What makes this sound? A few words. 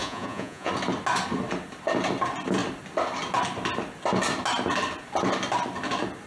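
butter churn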